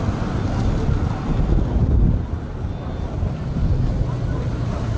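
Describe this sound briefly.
Roadside street sound: vehicles running and passing as a steady low rumble.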